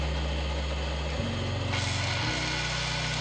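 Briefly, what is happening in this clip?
Bench bandsaw running and cutting a thin metal plate: a steady sawing noise with the machine running underneath.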